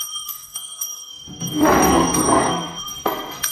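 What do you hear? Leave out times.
A small metal bell rung in quick repeated strikes, each ring carrying several high clear tones.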